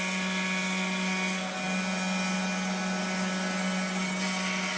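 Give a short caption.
The spindle of a 3D-printed CNC router running steadily as its small end mill cuts a pocket in a softwood board, mixed with the steady noise of a vacuum nozzle sucking up the chips.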